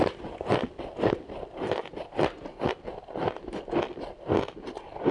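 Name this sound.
ice chewing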